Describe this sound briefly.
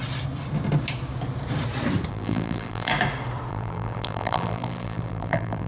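Wooden clicks and knocks as the drawers and locking tabs of a kiri-wood chest are handled.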